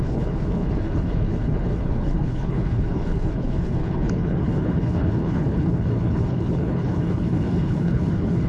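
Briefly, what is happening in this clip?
Boeing 737-800 main-cabin noise heard from a window seat: a steady rumble of the CFM56-7B engines and rushing air, with several faint steady whining tones above it.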